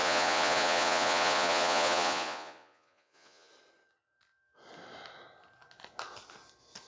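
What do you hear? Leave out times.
Reciprocating hammer running, its dies rapidly striking woven stainless steel mesh fed through by hand to raise a subtle center section in the grille.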